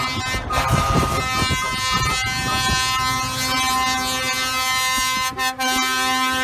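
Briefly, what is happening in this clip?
Air horns of a convoy of heavy trucks blaring together, several steady horn pitches held and overlapping, over the rumble of the lorries driving past.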